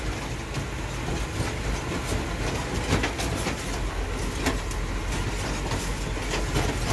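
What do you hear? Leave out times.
Cab interior of an Isuzu dump truck driving over a rutted dirt road: the diesel engine runs steadily underneath a constant clatter of rattles and knocks from the cab and body jolting on the bumps.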